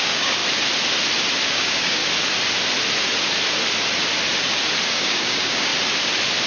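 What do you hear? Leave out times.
Bridal Veil Falls, a thin sheet of water cascading down a steep rock face, rushing steadily and loudly.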